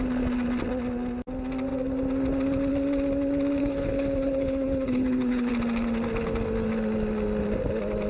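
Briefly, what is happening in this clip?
Sport motorcycle engine running hard at high revs, heard from the bike itself with wind noise. The pitch holds for long stretches and drifts gently up and down.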